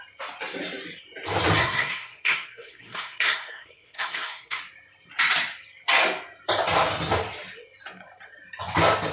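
Spoon stirring jaggery water in a non-stick pot, knocking and scraping against the pot's sides and base in about a dozen irregular strokes, with the liquid swishing.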